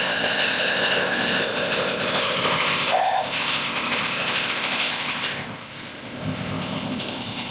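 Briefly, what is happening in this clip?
LNER A4 Pacific steam locomotive 'Union of South Africa' running past close by with its passenger coaches, wheels on rail and train noise loud.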